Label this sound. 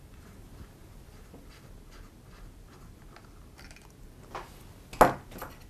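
screwdriver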